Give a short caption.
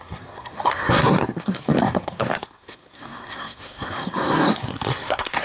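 Rustling and plastic clicks and knocks from handling, with a quick run of sharp clicks late on.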